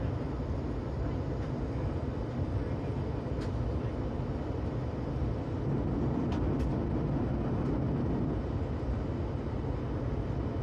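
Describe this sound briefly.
Airbus A321 cabin noise heard from a window seat on approach.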